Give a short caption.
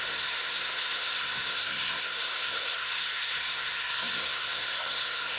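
Steady hiss of steam escaping from a narrow-gauge steam locomotive.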